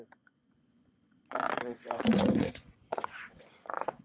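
Mostly speech: one short spoken exclamation, "Boy," about one and a half seconds in, after a quiet stretch, with a few brief sounds near the end.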